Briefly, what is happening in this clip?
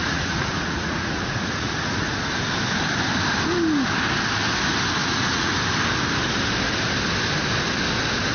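River rapids and a waterfall, white water rushing steadily over rock ledges.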